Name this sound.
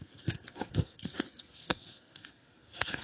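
laptop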